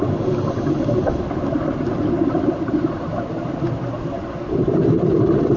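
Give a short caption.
Scuba diver's exhaled breath bubbling out of the regulator, picked up underwater.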